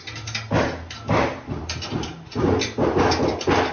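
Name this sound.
tool clatter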